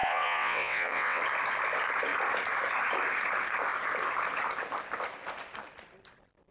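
Audience applauding, a dense patter of many hands clapping that fades out about five and a half seconds in.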